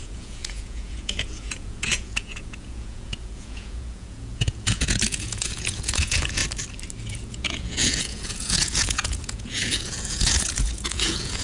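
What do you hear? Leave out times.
A knife blade shaving and cutting a dry, brittle bar of soap, in repeated strokes of crisp, crackly scraping as flakes snap off.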